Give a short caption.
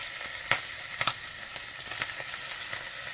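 Raw chicken skin frying in hot oil in a non-stick frying pan: a steady sizzle scattered with many short, sharp crackles and pops, as more pieces of skin go into the oil.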